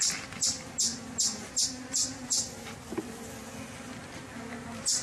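Honeybees humming steadily over an open hive. Over the hum, a sharp high-pitched chirp repeats about two or three times a second, stops about two and a half seconds in, and starts again near the end.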